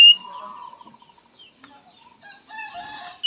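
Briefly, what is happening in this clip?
Oriental magpie-robin (kacer) giving its typical rising whistle call again and again, the call it uses to challenge a rival.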